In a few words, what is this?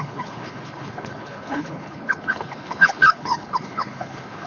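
puppy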